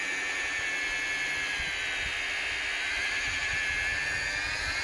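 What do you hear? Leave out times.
Corded rotary polisher running against a plastic headlight lens, polishing out the haze.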